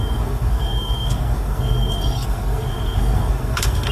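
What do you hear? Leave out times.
Car engine idling, heard from inside the cabin as a steady low hum.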